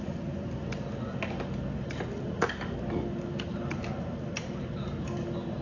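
Chopsticks clicking and tapping against dishes while food is picked up, with one sharper clack nearly two and a half seconds in, over a steady low restaurant hum.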